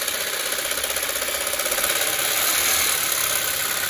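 Reciprocating saw (Sawzall) with a Diablo Steel Demon metal-cutting blade running steadily, sawing through a leaf-spring eye bolt seized by rust to its inner metal sleeve.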